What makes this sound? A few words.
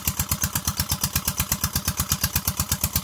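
engine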